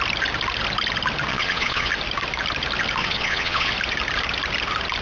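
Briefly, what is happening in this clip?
Water trickling steadily in a rock garden fountain: a dense, even patter of small splashes.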